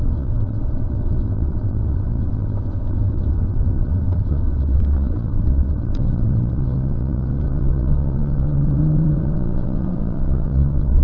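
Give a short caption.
BMW M240i's turbocharged inline-six heard from inside the cabin, running at steady revs.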